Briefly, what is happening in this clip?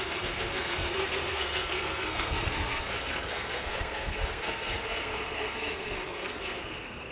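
Radio-controlled SCX10 scale crawler trucks driving.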